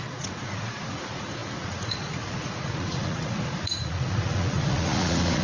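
Metal spoon clinking against a glass soup bowl, about six light clinks spread unevenly, each with a short bright ring. A low hum builds up in the last couple of seconds.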